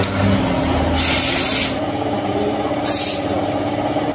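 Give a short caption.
Repeated bursts of hissing air over a steady hum.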